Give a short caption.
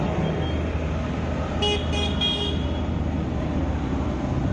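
A convoy of large diesel farm tractors driving past, engines running steadily low. Horns honk.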